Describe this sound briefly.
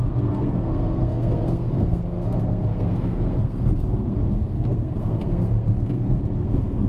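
BMW F30 330i's 2.0-litre turbocharged four-cylinder engine heard from inside the cabin, pulling hard with its pitch rising and falling again and again over steady tyre and road noise.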